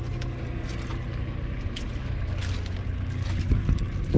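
1964 Fordson Super Major's 3.6-litre four-cylinder diesel engine running steadily, heard close up on the tractor. A few heavy thumps near the end.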